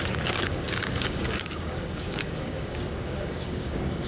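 Crinkling of a Doritos foil snack bag as a hand reaches in for a chip: a run of short crackles, the sharpest about one and a half seconds in, then only a steady low background rumble.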